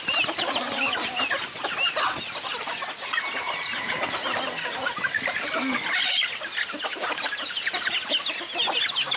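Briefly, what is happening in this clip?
A flock of free-range hens and roosters clucking and calling continually as they forage. A few short, sharp sounds stand out louder than the rest.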